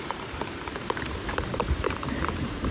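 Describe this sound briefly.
Steady rain falling, with scattered sharp ticks throughout.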